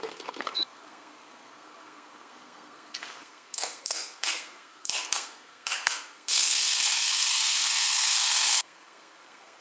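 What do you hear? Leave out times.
Hard-boiled eggs knocked and cracked against a glass bowl, one knock leaving a short glassy ring.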